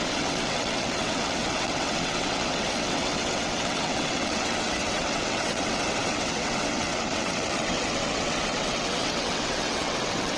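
Steady rushing of the Aharbal waterfall on the Vishav river, a large volume of water plunging into a pool below, with no break in it until it fades out near the end.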